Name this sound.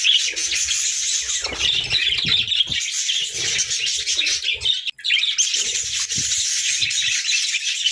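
budgerigar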